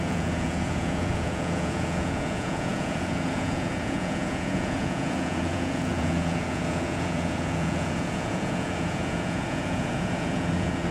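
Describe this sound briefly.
Kubota rice combine harvesters' diesel engines running hard and steady under heavy load, straining to drag a combine that has sunk in the mud back out.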